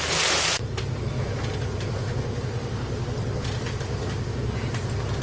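Wind rushing on the microphone for under a second, then it stops abruptly and the steady low drone of a sailing ship's engine takes over, heard on deck.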